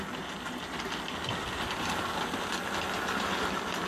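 Hornby OO-gauge model train running slowly around the layout track: a faint, even running noise with a few light clicks from the wheels on the rails, growing slightly louder.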